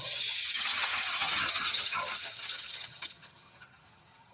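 Crushed-stone railway ballast pouring from a JCB backhoe loader's front bucket into a steel hopper wagon: a loud clattering rush of stones that builds over the first second and fades out about three seconds in. A diesel engine runs underneath.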